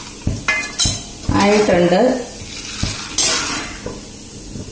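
Perforated steel skimmer clinking and scraping against an aluminium kadai while lifting fried split chickpeas out of hot, sizzling oil. A few sharp clinks in the first second, then a louder clatter and sizzle about three and a half seconds in, after which only a low frying hiss remains.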